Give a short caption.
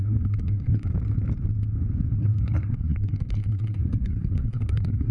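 Mountain bike descending a gravel forest trail at speed, heard from a bike-mounted action camera: a steady low rumble of wind and tyres, with frequent small knocks and rattles as the bike runs over the rough surface.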